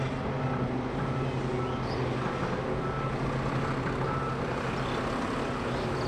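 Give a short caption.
Steady engine noise of heavy vehicles.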